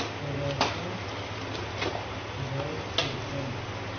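Plastic and tape wrapping on a long parcel being pulled and torn open by hand: a few short, sharp rips over a low steady hum.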